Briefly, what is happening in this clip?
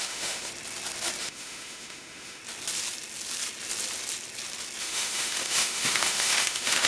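Pickling liquid bubbling and sizzling in an aluminium pot as dried daikon strips are stirred through it with chopsticks, cooking the liquid down until almost none is left.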